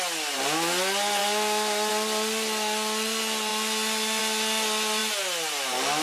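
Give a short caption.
Two-stroke Stihl chainsaw running fast and loud, its pitch dropping and recovering several times as the chain is pushed into the wood and pulled back, carving shallow up-and-down feather grooves.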